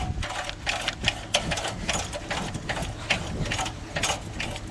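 Manual crank-operated trailer tongue jack being hand-cranked, its gears clicking in a steady rhythm of about three clicks a second.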